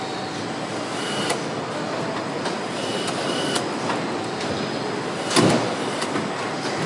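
Car assembly-line machinery noise: a steady mechanical din with scattered clicks and short high beeps, and a louder clank about five and a half seconds in.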